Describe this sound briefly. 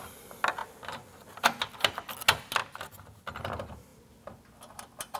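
Small metal mounting brackets and nuts clicking and rattling as they are handled and threaded on finger-tight against a plastic truck grille shell.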